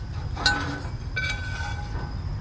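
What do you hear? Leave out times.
A metal spoon clinks and scrapes against a cast-iron skillet and a ceramic plate as pan juices are spooned over a steak, with short spells of sizzling from the hot pan and a steady low rumble underneath.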